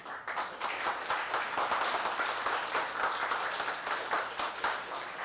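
A small group applauding, the clapping starting a moment in, quickly filling out and thinning near the end.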